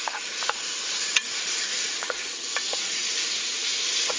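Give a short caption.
Chopped salt beef, potatoes, turnip, chicken and broccoli frying in butter in a metal pot, sizzling loudly from the moment they go in, while a wooden spoon stirs them, knocking and scraping against the pot.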